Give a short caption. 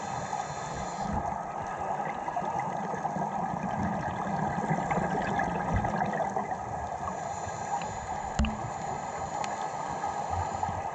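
Underwater ambience: a steady muffled rushing noise.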